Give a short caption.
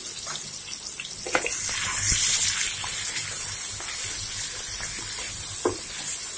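Marinated chicken pieces sizzling in hot cooking oil in a metal pan, with scattered crackles.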